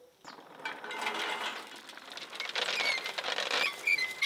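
Hand-cranked coffee pulping machine turning, with coffee cherries rattling and clattering through it; the rattle starts about half a second in and goes on as a dense run of small clicks, with a few short squeaks near the end.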